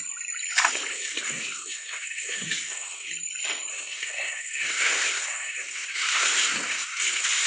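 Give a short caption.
Irregular splashing and sloshing of water as a hooked limbat (walking catfish) thrashes while being landed.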